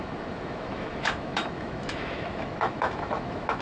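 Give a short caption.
Scattered light clicks and taps from a tape measure and pencil being handled against a window frame during marking.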